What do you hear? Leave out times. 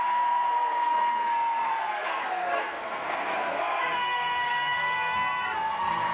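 Stadium crowd chatter.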